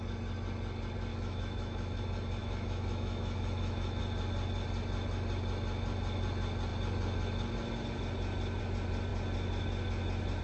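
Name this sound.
diesel locomotive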